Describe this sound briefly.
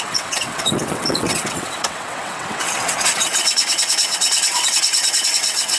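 A drift boat on its trailer backed down a launch into the river.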